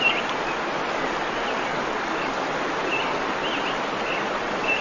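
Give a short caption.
Birds chirping in short quick series a few times, over a steady outdoor background hiss.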